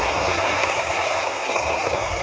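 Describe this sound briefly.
Sea waves breaking and washing up the shore.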